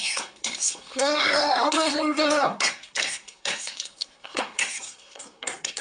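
Metal forks clinking and scraping against plates as people eat noodles. A person's voice makes a long, drawn-out sound at the very start and again from about one to two and a half seconds in; the rest is short fork clicks.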